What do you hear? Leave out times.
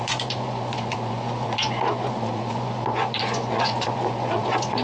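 Metal spatulas scraping and tapping on a plastic cutting board as fish cake paste is spread onto slices of bread, with frequent short clicks. A steady low hum runs underneath.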